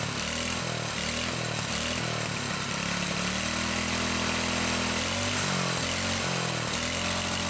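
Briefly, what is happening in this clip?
Small 79cc single-cylinder four-stroke mini bike engine running, its speed rising and falling several times as the carburetor is worked by hand. The owner finds it runs best with the choke closed and takes it to be starving for fuel, a carburetor fault.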